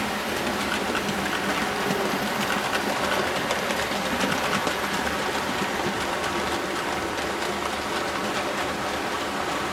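00 gauge model trains running through a station and passing each other: a steady rolling rush of wheels on the track with faint scattered clicks.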